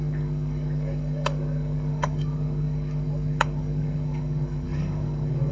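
A pry tool clicking against the opened frame and parts of a Nokia Lumia 930 phone as it is levered at: three sharp clicks spread over a couple of seconds, with a few fainter ticks, over a steady low electrical hum.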